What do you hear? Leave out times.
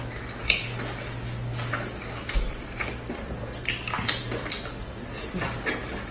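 Close-up eating sounds of boiled dumplings (jiaozi) being bitten and chewed: many short wet clicks and smacks of the mouth, with the odd louder clink or tap, over a low steady hum.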